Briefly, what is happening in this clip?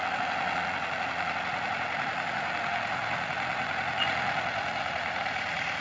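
Mahindra 585 DI tractor's four-cylinder diesel engine running under load.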